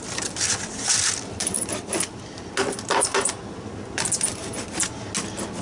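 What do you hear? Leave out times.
Hand brayer rolling wet white gesso across a paper journal page.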